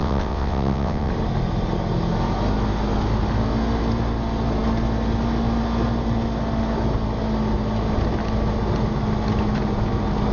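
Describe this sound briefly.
Polaris RZR 900S side-by-side's parallel-twin engine running under way, heard from inside the cab.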